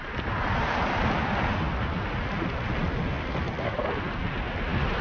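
Wind rushing over the microphone of a rider moving along on an electric unicycle: a steady noise that rumbles at the low end, with no distinct events.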